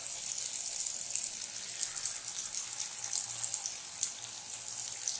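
Jalebi batter frying in hot oil in a pan: a steady, fairly faint sizzle with fine crackles.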